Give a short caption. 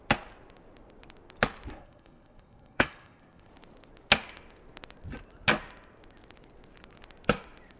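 Axe chopping wood.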